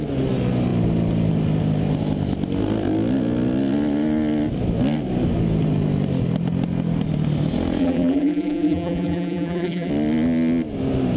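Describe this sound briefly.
Dirt bike engine heard from the rider's helmet, revving up and dropping in pitch again and again as the rider accelerates and shifts through the gears.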